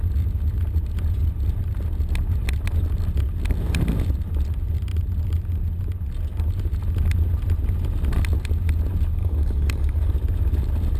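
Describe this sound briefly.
Off-road vehicle driving down a gravel road: a steady, loud low rumble of the vehicle and wind on the microphone, with scattered clicks and rattles from the rough surface.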